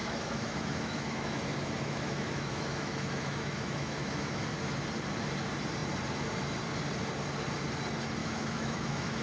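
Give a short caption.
Air compressor of a borehole drilling rig running steadily: a constant rush of compressed air blowing dust out of the bore over the hum of the compressor's engine.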